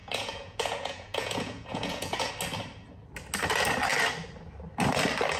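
Dry kibble rattling and clattering inside a plastic treat-dispensing puzzle toy as a dog noses and paws its spinning top, in a quick run of bursts with longer, louder rattles about three and a half and four and a half seconds in.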